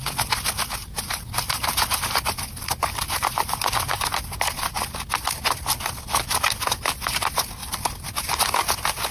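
A stack of worn paper one-dollar bills being thumbed through note by note: quick soft flicks and rustles of paper, several a second, coming thicker and a little louder in the middle.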